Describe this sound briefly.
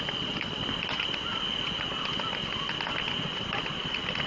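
Wood fire crackling.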